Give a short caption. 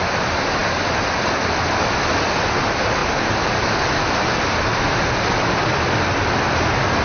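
Steady rush of falling water from a tall waterfall with a small flow, growing gradually louder.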